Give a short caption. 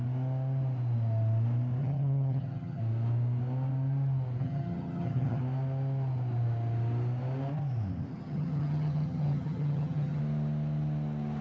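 Race car engine idling with a lumpy, hunting idle.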